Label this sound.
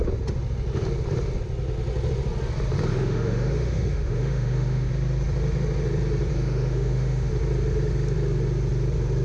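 motorcycle engine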